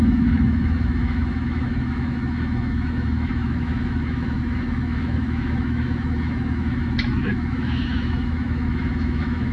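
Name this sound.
machinery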